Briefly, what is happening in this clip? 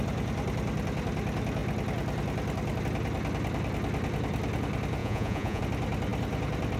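An engine running steadily at an even speed throughout.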